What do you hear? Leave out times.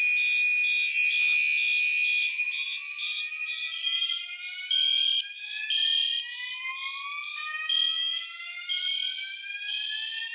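A click as a fire alarm pull station is pulled.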